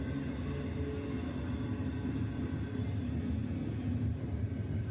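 CN freight train rolling past, a loud, steady low rumble.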